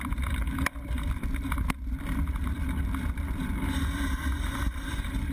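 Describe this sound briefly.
Mountain bike riding a dirt singletrack: steady wind buffeting on the microphone over a low rumble from the tyres, with scattered sharp rattles and knocks from the bike over bumps.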